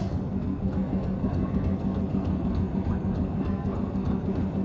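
Locomotive standing at rest, coupled to its coaches, running with a steady low engine hum.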